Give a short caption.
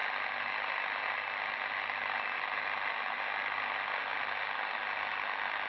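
Steady static hiss from a Tecsun PL-600 shortwave receiver's speaker, tuned to 3518 kHz in the 80-metre band in SSB mode, with a faint high whistle coming and going a few times. It is band noise picked up on an inverted-L antenna.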